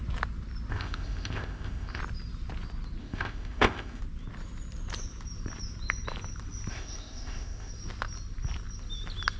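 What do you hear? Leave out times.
Footsteps on a gravel towpath at a steady walking pace.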